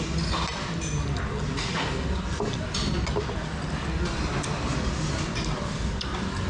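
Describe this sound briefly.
Forks and spoons clinking against ceramic dinner plates while eating, in scattered sharp clinks, over a steady low background hum.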